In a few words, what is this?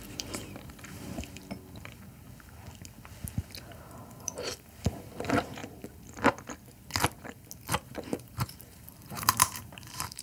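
wine pouring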